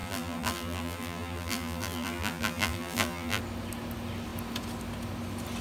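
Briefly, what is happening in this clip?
Wooden stick knocking and clicking against a small metal hobo stove and its burning fuel wood as it is poked into the stove's side feed hole.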